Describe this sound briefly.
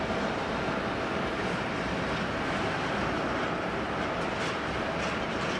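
Boeing 787-9 Dreamliner's Rolls-Royce Trent 1000 turbofans at climb power just after takeoff.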